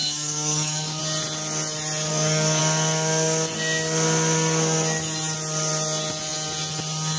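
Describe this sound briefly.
A 775 DC motor spins the saw blade of a homemade sliding saw with no load, giving a steady whine at one pitch.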